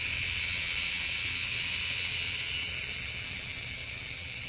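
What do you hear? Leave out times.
Small electric radio-controlled toy helicopter flying and hovering, its motor and rotors whirring with a steady high hiss.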